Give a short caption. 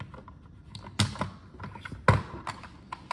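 Irregular clicks and light knocks of small plastic parts being pressed back onto toy cars and the cars being set down on a table.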